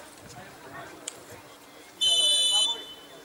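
Referee's whistle: one short, shrill, steady blast of about two-thirds of a second, about two seconds in. It is the signal that the penalty kick may be taken. Faint spectator chatter runs around it.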